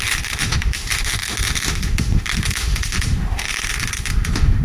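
Cialfir Krakatoa Roman candle stars crackling in the air: many sharp, irregular crackles over low background noise.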